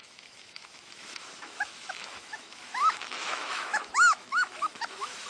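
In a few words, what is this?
puppy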